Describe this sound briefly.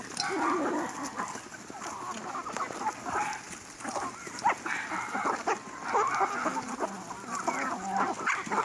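A flock of chickens clucking and calling as they crowd in to feed, with a few sharp taps among them.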